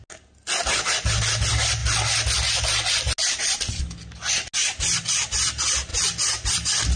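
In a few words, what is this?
sandpaper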